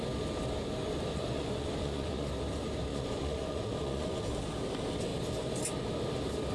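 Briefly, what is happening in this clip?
Steady cabin noise of an Embraer 190 rolling out on the runway just after touchdown: a loud even rumble with a thin steady whine from its GE CF34 turbofan engines, the jet slowing as the ground spoilers are stowed.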